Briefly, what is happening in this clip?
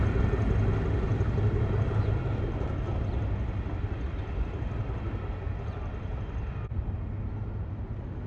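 SM42 diesel-electric shunting locomotive's diesel engine running as the locomotive passes hauling a wagon.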